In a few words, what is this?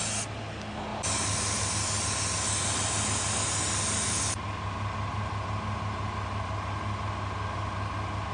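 airbrush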